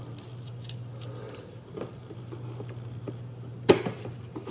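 Light clicks and taps of small drone-frame parts, M3 aluminium screws and a hex driver being handled during hand assembly, with one sharp click about four seconds in. A low steady hum runs underneath.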